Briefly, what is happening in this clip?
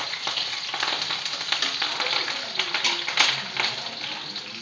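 Thinly sliced onions sizzling and crackling in hot oil in a steel kadhai, frying toward light brown.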